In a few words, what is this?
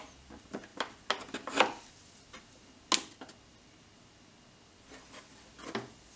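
hand drill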